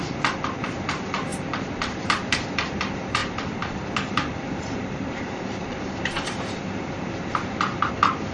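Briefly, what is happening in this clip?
Chalk writing on a chalkboard.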